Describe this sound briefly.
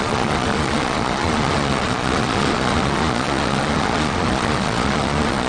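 Inside a Class 317 electric multiple unit running at speed: steady running noise of the train on the rails.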